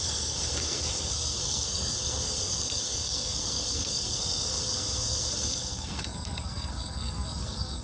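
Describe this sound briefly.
Insects chirping.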